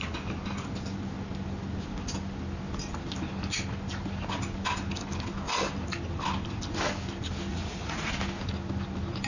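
Close-up eating sounds: chewing and mouth clicks from someone eating rice and crisp-fried milkfish, with a few sharper mouth sounds about three and a half, five and a half and six and a half seconds in, over a steady low hum.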